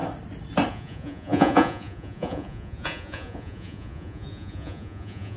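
Metal tools clinking and tapping against the clutch-side engine cover and bolts of a Bajaj Pulsar 200 NS: a handful of short separate clinks, the loudest about one and a half seconds in.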